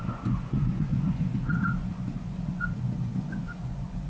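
Marker drawing a dashed line on a glass lightboard: faint, irregular taps with a few short squeaks spread across the seconds, over a steady low room hum.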